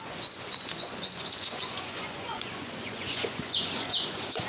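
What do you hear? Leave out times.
A knife chopping a red onion on a wooden chopping block.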